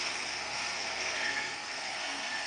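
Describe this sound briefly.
Band saw ripping teak into thin roofing battens: a steady machine noise with a whining pitch that wavers up and down as the wood is fed through the blade.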